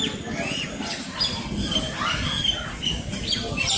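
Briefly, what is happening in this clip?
Birds chirping, with short repeated calls and a few downward-sweeping notes, over a faint low rumble.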